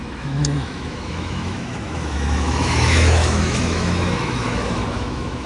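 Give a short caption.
Road traffic and wind rushing over the microphone of a moving bicycle.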